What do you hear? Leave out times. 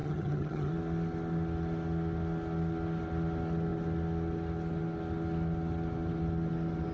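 A motorboat's engine running steadily at an even pitch.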